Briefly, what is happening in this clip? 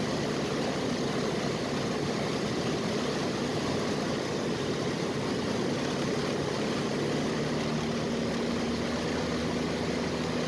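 Ercoupe's piston engine and propeller running in flight, heard loud inside the cockpit together with rushing wind noise.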